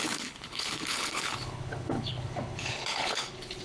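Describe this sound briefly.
Kitchen items being handled and put away.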